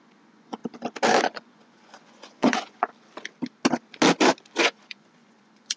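Small blade slitting packing tape on a cardboard box: a series of short scraping rips, the loudest a little after four seconds in.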